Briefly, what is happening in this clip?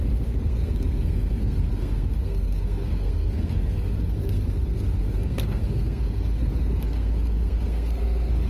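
Steady low rumble of a vehicle driving on a rain-soaked road, heard from inside the cab, with tyre hiss from the wet surface.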